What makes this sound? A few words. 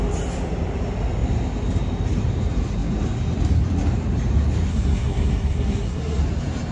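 freight train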